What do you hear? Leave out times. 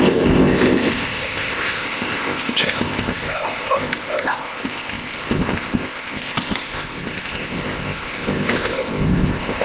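Mountain bike riding down a dirt singletrack: tyres rolling over packed dirt and dry leaves, with the bike rattling and rumbling over the bumps.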